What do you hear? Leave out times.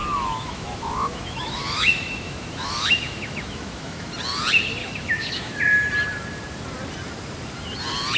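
Australian bush birdsong.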